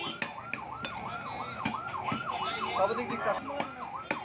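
A yelping siren, its pitch sweeping up and down about three times a second, with scattered knocks of a cleaver on a wooden chopping block.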